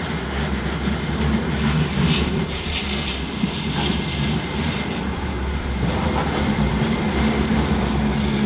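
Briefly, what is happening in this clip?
Bombardier M5000 light-rail tram passing close by, its traction motors humming steadily as it runs along the curving track.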